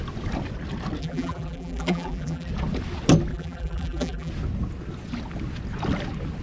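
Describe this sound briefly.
Wind buffeting the microphone and choppy water lapping against a small boat's hull, with a few sharp clicks and knocks.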